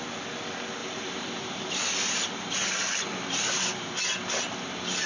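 Aerosol brake cleaner sprayed in six short hissing bursts of uneven length, starting about one and a half seconds in, cleaning the parking-brake shoes inside the rear rotor hat.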